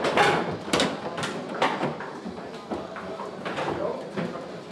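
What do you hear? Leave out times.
Foosball play on a Rosengart table: repeated sharp clacks of the ball being struck by the plastic men and hitting the table walls, with the rods knocking as they are slammed and spun, over background voices.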